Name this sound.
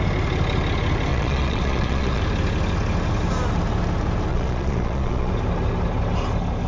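truck engine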